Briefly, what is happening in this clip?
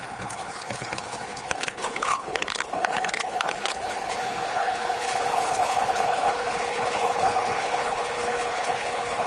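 Kitchen food-preparation sounds.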